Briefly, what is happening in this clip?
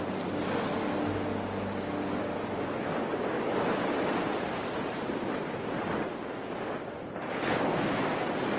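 Rough sea: waves breaking and sloshing.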